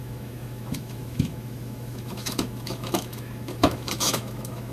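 Small hard plastic figure parts and their packaging being handled: a scattered run of light clicks and taps, the sharpest a little after a second in and just before four seconds, followed by a short rustle.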